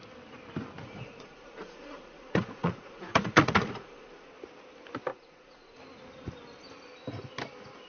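Honeybees buzzing faintly and steadily around an opened hive. Over the buzz come sharp knocks and clicks from the hive frames and boxes being handled: a cluster of the loudest about two and a half to three and a half seconds in, then a few single ones later.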